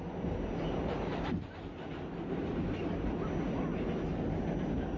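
R46 subway car running at speed through the tunnel, heard from inside the car: a steady, loud rolling noise of wheels on rail. There is a single knock about one and a half seconds in.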